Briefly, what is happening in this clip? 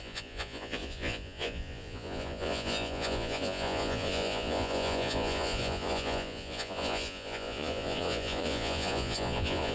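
Mountain bike riding fast down a dirt singletrack: tyres rolling over dirt and roots, with frequent clicks and rattles from the bike over bumps and a low rumble of wind buffeting the microphone that swells and fades.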